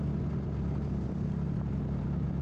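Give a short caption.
Motorbike engine running steadily under way, with road and wind noise from the moving bike.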